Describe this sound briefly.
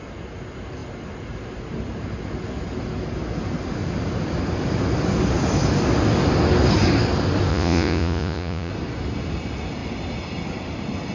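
JR Freight EH200 electric locomotive hauling a container freight train through the station.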